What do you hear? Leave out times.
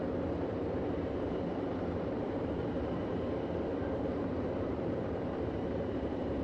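MotoGP racing motorcycle engine noise, very loud and held steady, with no clear rising or falling revs.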